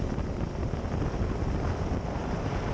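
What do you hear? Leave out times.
Hire kart engine running hard, heard from on board the kart.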